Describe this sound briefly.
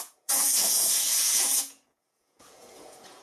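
Two long, loud hisses.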